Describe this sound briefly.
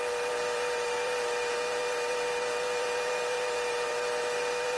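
New Holland Model 60 silage blower running steadily with a whine at one pitch as a John Deere 716A forage wagon's beaters feed corn silage into it.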